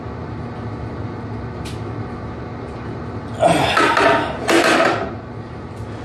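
Weight plates on an EZ curl bar clanking and ringing as the loaded bar is lowered and set down, several hits over about a second and a half starting about three and a half seconds in.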